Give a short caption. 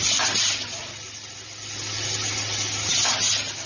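Automatic safety-net hemming and grommet-punching line running.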